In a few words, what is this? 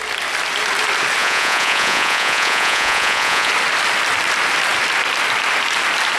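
applause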